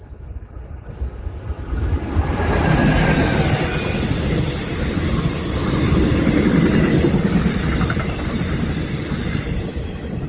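Korail Mugunghwa-ho passenger train passing close by: the rumble of its coaches' wheels on the rails swells about two seconds in and stays loud as the cars go past.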